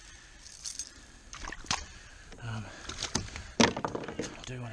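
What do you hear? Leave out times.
Fishing gear being handled.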